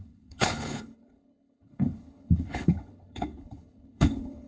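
Cordless Milwaukee Fuel impact driver running in several short bursts, rattling as it backs out the bolts of a snowmobile primary clutch cover. The first burst is the longest.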